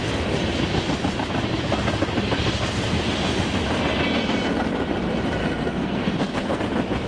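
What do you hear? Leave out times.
Freight cars rolling past at close range: steel wheels rumbling and clacking rhythmically over the rail joints.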